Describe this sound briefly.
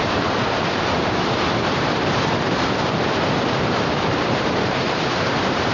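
Steady rush of wind over an action camera's microphone as a mountain bike descends at racing speed.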